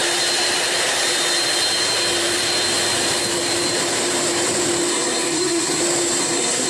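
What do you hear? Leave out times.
Lockheed C-5 Galaxy's four turbofan engines running as the transport taxis. A loud, steady jet noise carries a high, even whine throughout.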